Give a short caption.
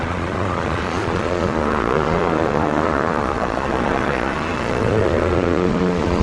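Steady road-traffic noise, an even rushing hum with a few faint clicks.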